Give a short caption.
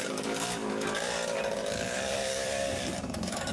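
ATV (four-wheeler) engine running close by and revving.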